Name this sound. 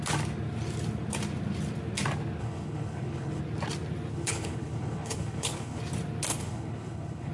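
wires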